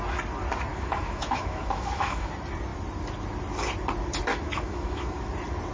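Eating sounds: a spoon scraping and tapping on a plastic plate, with mouth sounds of chewing and smacking, heard as irregular short clicks over a steady low hum.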